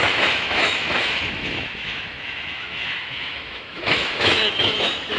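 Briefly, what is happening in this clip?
Autorack freight cars rolling past, their wheels clattering over rail joints and crossing tracks in fast, irregular clicks.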